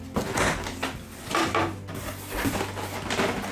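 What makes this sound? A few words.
cardboard box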